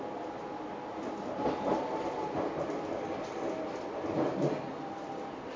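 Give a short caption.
Cab of an NS SLT electric multiple unit under way: the electric traction motors whine in a few steady tones that rise slowly in pitch as the train picks up speed, over a running rumble. Wheels click and knock over rail joints and points.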